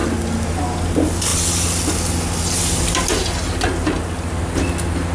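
Mutton pieces with potatoes sizzling in oil in a kadai while a metal ladle stirs them, scraping and clicking against the pan a few times, over a steady low hum.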